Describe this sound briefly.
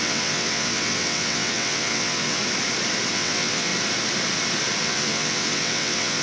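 Steady rushing of an electric blower fan running continuously to keep an inflatable slide inflated, with a faint steady hum in it.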